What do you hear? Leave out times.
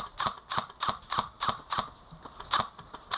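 Airsoft rifle fired as single shots.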